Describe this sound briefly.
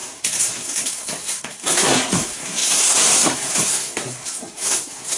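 Clear plastic stretch wrap being pulled off its roll and wound tight around a cardboard wardrobe box, the film stretching and unwinding, while the box rubs and shifts.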